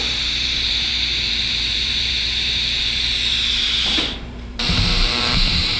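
TIG welding arc on stainless steel, welding an O2 sensor bung onto exhaust pipe, hissing steadily. A little over three and a half seconds in, the sound cuts out for about half a second, then the hiss comes back with some low rumbling.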